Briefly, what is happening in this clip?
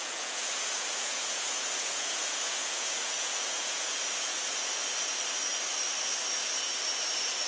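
Orenda OTF-3 industrial gas turbine running on a test stand: a loud, steady rush of turbine noise.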